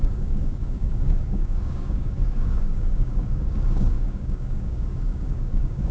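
Low, steady rumble of a moving car's engine and tyre noise, heard from inside the cabin.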